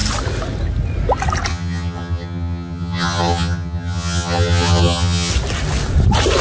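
Water trickling and splashing as a fishing net is hauled in by hand through shallow pond water, in several bursts that grow louder near the end. A low rumble lies under it throughout.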